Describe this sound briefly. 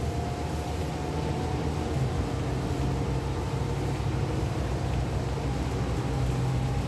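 Interior sound of a 2012 Gillig Advantage Low Floor transit bus: the engine idles at a stop.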